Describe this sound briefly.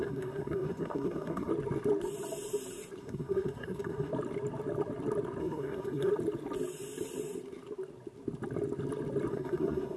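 Scuba diver breathing through a regulator underwater.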